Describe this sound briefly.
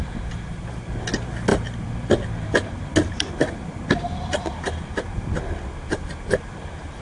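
Steel shovel digging into turf and soil.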